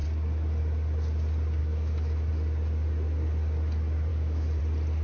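A steady low hum that never changes in pitch, with faint scattered handling noise above it.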